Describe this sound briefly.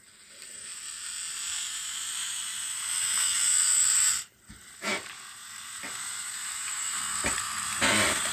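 Life-Like N-scale Pennsylvania E8 model locomotive's DC motor and gears running with a high whine. It comes in several stretches that each grow louder, broken by about four short stops, with a few sharp clicks.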